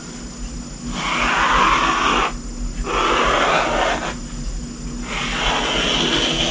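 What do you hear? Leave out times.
Felt-tip Sharpie marker dragged along the edge of a sheet of 1-inch polyfoam, tracing around a wooden seat frame: a scratchy, squeaky rubbing in three long strokes.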